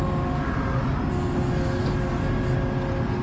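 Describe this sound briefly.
Skid steer engine running steadily under work, with a steady whine above the engine noise that grows and fades from time to time.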